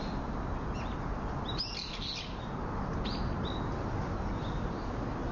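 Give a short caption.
Several small birds chirping and twittering continually, over a loud, steady rushing noise.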